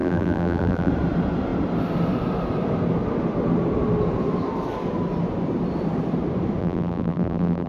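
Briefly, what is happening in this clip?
Tokyu 8500 series electric train arriving at an underground platform: a rumble that swells as it comes in.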